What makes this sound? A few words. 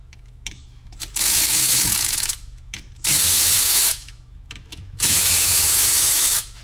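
electric ratchet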